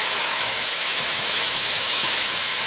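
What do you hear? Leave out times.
Cut taro and potato pieces sizzling loudly in hot oil in a wok, stirred with a spatula.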